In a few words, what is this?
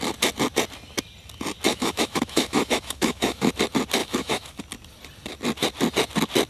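knife on wood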